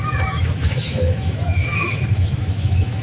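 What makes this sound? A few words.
chirps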